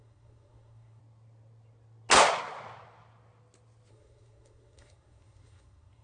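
A single shot from a 9mm Luger pistol: one sharp, loud report about two and a half seconds in, its echo dying away over about a second.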